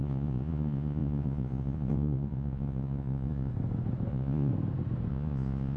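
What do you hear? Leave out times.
QJMotor SRV400 V-twin motorcycle engine running under way.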